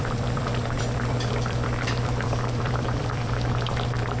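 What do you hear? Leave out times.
Food cooking in a pan at a street-food stall: dense scattered pops and crackles over a steady low hum.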